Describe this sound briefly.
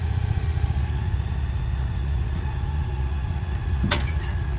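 An engine running steadily at idle.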